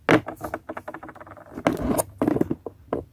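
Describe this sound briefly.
Small handling noises from a tube of glue and a piece of cardboard worked by hand.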